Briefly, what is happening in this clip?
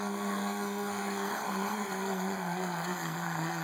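Diesel pickup truck engine at full throttle pulling a weight sled, a loud steady drone with heavy exhaust noise. Its pitch sags slowly as the pull goes on.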